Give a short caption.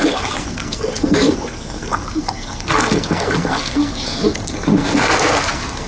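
Water splashing and sloshing in a shallow inflatable paddling pool as a small child moves about in it, with irregular splashes.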